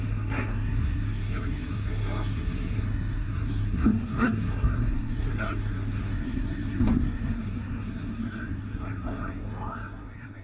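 Demolition derby car's engine idling steadily, heard from inside the car, with a few sharp knocks about halfway through.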